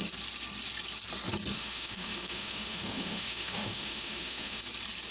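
Hot water running steadily from a kitchen tap and splashing onto a stainless steel freeze-dryer tray held in the sink, with a soft bump about one and a half seconds in.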